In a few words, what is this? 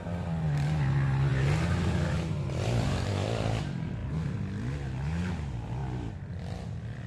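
motorcycle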